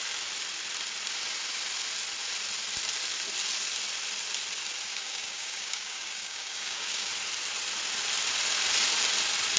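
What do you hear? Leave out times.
Finely chopped onions sizzling steadily in hot oil in a non-stick frying pan, stirred now and then with a spatula.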